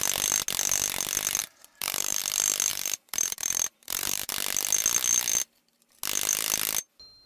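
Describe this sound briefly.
Small hammer tapping rapidly on a sheet-steel helmet ocular held over a bench anvil horn, stippling the steel.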